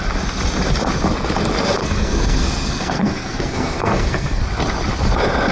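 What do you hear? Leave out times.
Mountain bike riding down a dirt trail: wind rushing over the microphone, with scattered clicks and knocks of the bike rattling over bumps.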